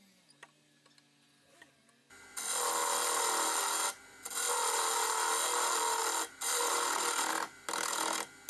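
Parting tool cutting into a padauk blank spinning on a wood lathe, making a steady scraping hiss as the end of the handle is turned down to a tenon. The cutting starts after about two seconds of near silence and runs in four stretches, with short gaps between them.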